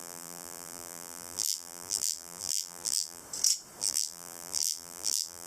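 Spring-loaded double-edged out-the-front automatic knife being fired and retracted over and over with its thumb slider. Each stroke is a sharp metallic snap, about eight in quick succession, starting near one and a half seconds in and some coming as close pairs.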